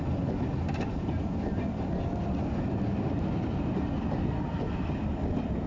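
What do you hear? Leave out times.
Rake of railway passenger coaches rolling past close by: a steady rumble of wheels on the rails.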